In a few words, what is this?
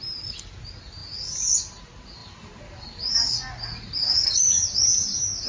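songbird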